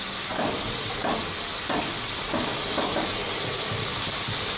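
Breakfast sausage sizzling faintly in a nonstick skillet while a wooden spoon breaks it up, with a series of sharp taps and scrapes of the spoon against the pan, the clearest in the first two seconds.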